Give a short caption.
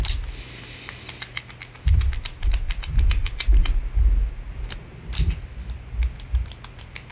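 Scattered small clicks and light metal ticks of a steel bit-holder extension being fitted into a ratcheting screwdriver handle and wiggled, the loose extension knocking with play in its socket.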